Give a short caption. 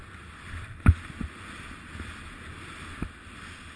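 Skis hissing through deep powder snow, with wind rumbling on the camera microphone.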